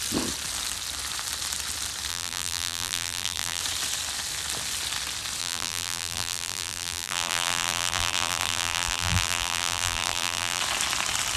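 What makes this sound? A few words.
frying food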